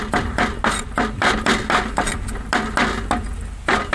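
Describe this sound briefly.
Steel cleaver mincing garlic on a round wooden chopping board.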